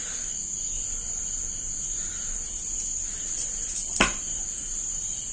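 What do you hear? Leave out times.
Steady high-pitched chirring of crickets.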